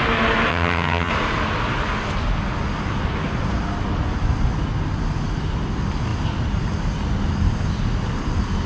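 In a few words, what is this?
traffic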